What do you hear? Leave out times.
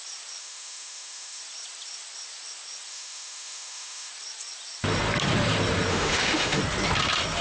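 Steady high-pitched insect trill with a faint pulsing tone above it and a few faint chirps.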